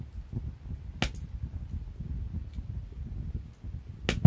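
Firewood burning in a small metal fire pit, with a faint low rumble and sharp crackles and pops: two about a second in and a quick cluster near the end.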